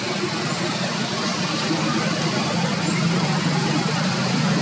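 Steady low hum of a vehicle engine running with broad traffic-like noise, slowly growing louder.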